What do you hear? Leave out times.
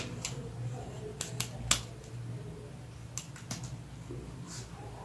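Light plastic clicks and taps from a pair of toy safety glasses being handled and unfolded.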